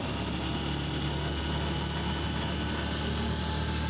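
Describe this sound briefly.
A vehicle's engine running steadily, heard from inside the cabin on a winding uphill road: a constant low hum with road noise and no sudden changes.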